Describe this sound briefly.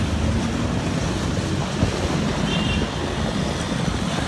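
Motorcycle engine running under way, its pitch rising and falling with the throttle.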